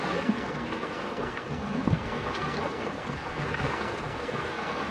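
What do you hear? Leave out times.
Floodwater rushing steadily across a road.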